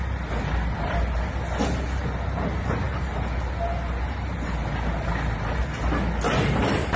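A heavy concrete barrier crashes down onto a parked car, a loud crash of several impacts about six and a half seconds in. A steady low engine sound runs underneath.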